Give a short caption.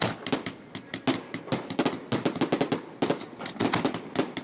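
Fireworks going off close by.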